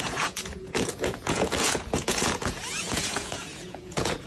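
Cardboard gift boxes and their lids being handled: a string of light knocks and taps, the sharpest knock about a second in and another near the end.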